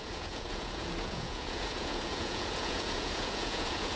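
Steady low rumble of a car driving on a wet road, heard from inside the cabin: tyre and road noise.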